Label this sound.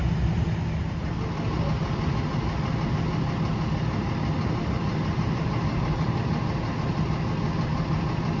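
engine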